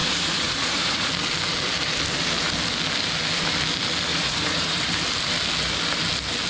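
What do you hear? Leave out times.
A thick bone-in beef rib steak (côte de bœuf) sizzling steadily in a hot skillet.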